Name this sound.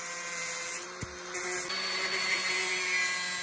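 power tool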